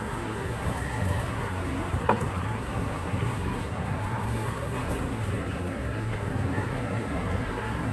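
Rice with sofrito and freshly added water simmering in a frying pan: a steady bubbling, sizzling hiss. A single brief click about two seconds in.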